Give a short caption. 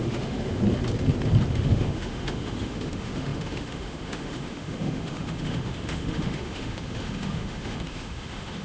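Steady rain falling.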